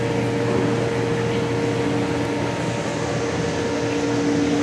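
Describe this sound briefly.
Steady hum of running machinery, with a few constant tones over a bed of hiss, unchanging throughout.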